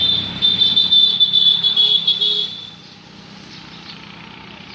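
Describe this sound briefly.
A motor vehicle passing close by.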